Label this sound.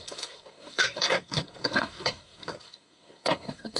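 rock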